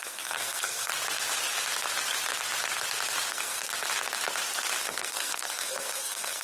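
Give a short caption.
Steady rain falling, with many sharp, irregular taps of individual drops striking a surface close by.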